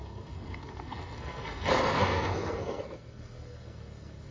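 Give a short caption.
Jeep Wrangler YJ's 2.5-litre four-cylinder engine idling steadily.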